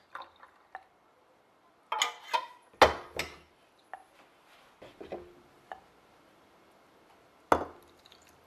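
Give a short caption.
Glass-and-ice kitchen sounds as a drink is mixed in a champagne flute: syrup concentrate poured from a carton over ice cubes, ice clinking against the glass, cucumber slices dropped in, and lemon juice poured from a glass citrus squeezer. The sharp clinks come in about half a dozen separate groups with quiet between them.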